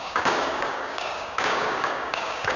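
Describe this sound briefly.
Table tennis balls clicking in quick succession off the bat.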